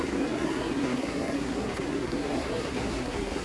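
Steady hum and low rumble on a metro platform with a C381 train standing at it. No single event stands out.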